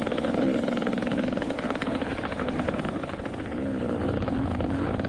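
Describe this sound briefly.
Trail dirt bike engine heard from the rider's helmet, running hard along a dirt track with the revs rising and falling as the throttle is worked.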